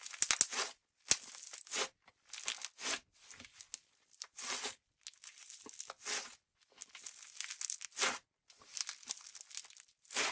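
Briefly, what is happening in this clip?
Hands squeezing, pulling apart and pressing pink putty slime.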